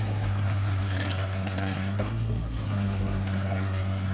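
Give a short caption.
Takeuchi TB016 mini excavator's diesel engine running while the boom, arm and bucket are worked.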